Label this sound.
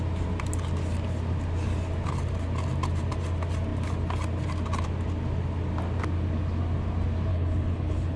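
machine hum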